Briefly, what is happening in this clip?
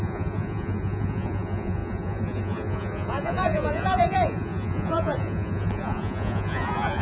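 A passenger ship's engine running with a steady low drone.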